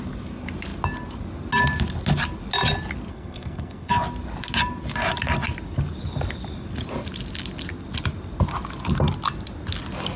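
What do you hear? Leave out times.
Raw pork chops being mixed by hand in marinade in a cut-glass bowl: wet squishing of the meat, with irregular sharp clinks as the chops knock against the glass, many ringing briefly.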